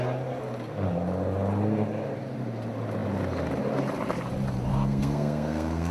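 Rally car engine revving hard under acceleration, its pitch climbing and dropping back at gear changes, with a long climb through the second half.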